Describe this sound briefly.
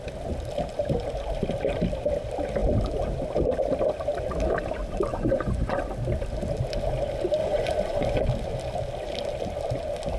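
Underwater sound picked up by a camera just below the surface: a steady hum with scattered gurgles and soft knocks.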